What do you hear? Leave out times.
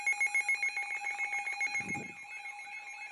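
NOAA Weather Radio SAME header data tones.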